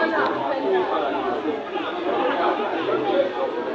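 Several voices overlapping at once, unintelligible chatter and calling out from players and onlookers around a football pitch.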